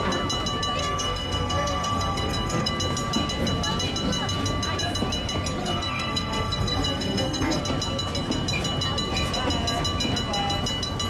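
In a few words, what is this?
steam train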